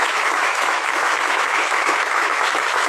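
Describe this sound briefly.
Audience applauding steadily after a lecture.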